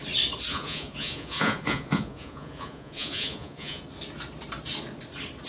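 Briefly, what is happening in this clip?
Eggs being cracked at the rim of a glass blender jar and their shells broken apart by hand: a string of short crunching shell sounds.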